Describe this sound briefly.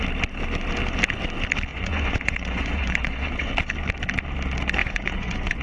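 Pit bike's single-cylinder four-stroke engine running under way over a rough dirt track, with constant clattering and knocking as the bike rides the bumps.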